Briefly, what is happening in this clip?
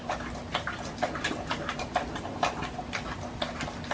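Dog licking peanut butter from an enamel bowl.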